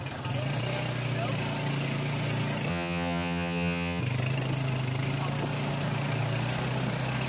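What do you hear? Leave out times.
Motor vehicle engine running with a steady low hum.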